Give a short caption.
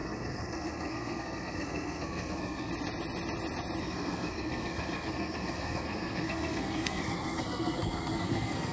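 Fiat 640 tractor's four-cylinder diesel engine running steadily as it drives a wheat reaper cutting the crop, growing steadily louder as it comes closer.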